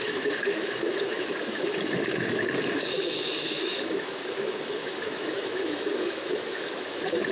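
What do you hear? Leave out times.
Scuba diver breathing through a regulator underwater.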